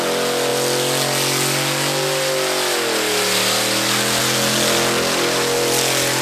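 Chevrolet Silverado pickup's engine held at high revs during a burnout, rear tyres spinning on the asphalt with a hiss under the engine note. The revs sag briefly about two and a half seconds in and climb back.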